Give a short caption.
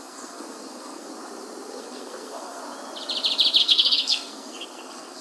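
A brown-plumaged Lined Seedeater singing softly, giving scattered short high notes and little slurred phrases.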